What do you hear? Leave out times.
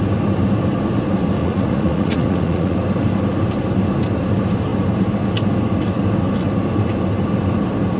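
Steady hum of a vehicle's engine idling, heard from inside its cab, with a few faint clicks over it.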